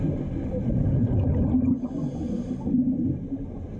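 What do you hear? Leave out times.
Underwater sound picked up by a diver's camera: a steady low hum and rumble.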